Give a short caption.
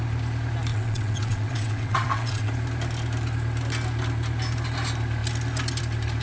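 Diesel engine of an excavator idling steadily under the work, with scattered light metallic clicks and clinks from the bracket being fitted.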